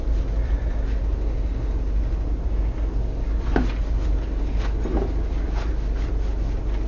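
Steady low hum, with a few soft rustles and taps from hands rolling a sushi roll in a bamboo mat and cling film; the clearest tap comes about halfway through.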